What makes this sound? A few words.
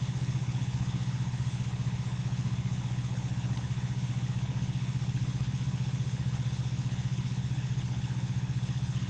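engine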